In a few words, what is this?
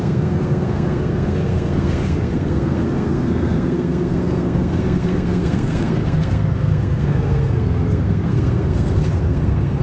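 bus engine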